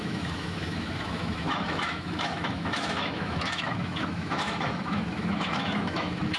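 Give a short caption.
Diesel engine of a Hitachi hydraulic excavator running steadily under load, with idling dump-truck engines, while its bucket digs and dumps soil into a dump truck bed.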